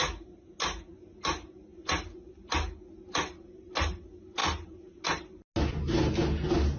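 Mechanical pendulum metronome ticking steadily, nine sharp ticks at about 95 a minute. Near the end the ticking stops abruptly and a louder, denser jumble of sound takes over.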